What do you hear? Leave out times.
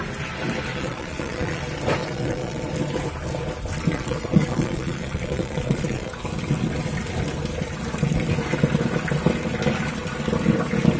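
Water running from a tap into a plastic basin of water, with hands swishing, rubbing and squeezing mushrooms in it as they are washed, giving irregular splashes over the steady pour.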